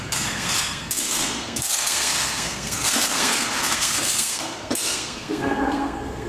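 Steel practice sabres from the 1850s Swedish army clashing again and again in free sparring, metal blades striking and scraping with short bright rings, several clashes a second in quick flurries.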